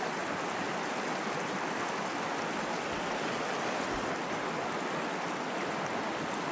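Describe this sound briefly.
Steady rush of flowing river water.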